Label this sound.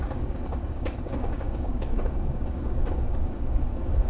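clicks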